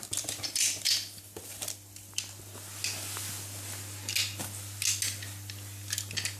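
Cardboard toy box being handled and turned over: scattered taps, clicks and light scrapes of cardboard and packaging, over a steady low hum.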